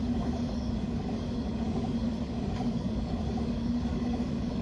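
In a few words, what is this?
freight train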